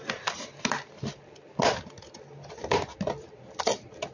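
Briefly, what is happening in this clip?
Cardboard snack box torn open by hand: intermittent rips of the glued flap and knocks of the box, in short separate bursts.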